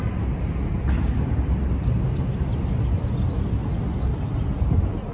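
Outdoor background noise: a steady low rumble with no clear single source.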